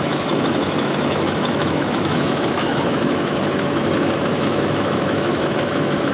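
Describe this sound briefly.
Manual milling machine running.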